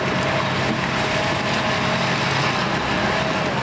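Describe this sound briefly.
Diesel engine of a John Deere row-crop tractor running steadily while it moves a large planter at low speed.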